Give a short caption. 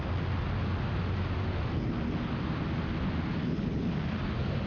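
Yamaha R3's parallel-twin engine running at about 140 km/h, heavily mixed with wind rush on the microphone, a loud, steady rumble and hiss.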